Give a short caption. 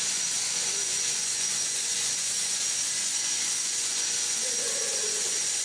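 Laser cutting machine and its cooling equipment running idle: a steady whooshing hiss with a constant high whine over it.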